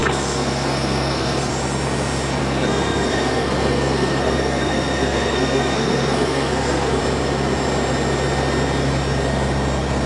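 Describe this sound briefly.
Steady drone of a NOAA P-3 Orion's four turboprop engines and propellers, heard from inside the aircraft, with a constant hum and whine over the engine noise.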